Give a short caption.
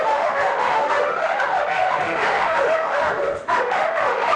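A large pack of dogs barking at once in a loud, continuous din, excited as they wait to be fed.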